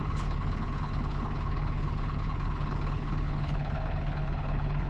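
Heavy truck's engine running at a steady idle, a continuous even hum, with two faint clicks about half a second and nearly four seconds in.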